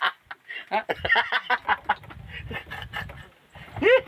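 A man laughing in quick bursts, then two or three loud, high whoops that rise and fall in pitch near the end. In the middle there is a stretch of low rumbling noise.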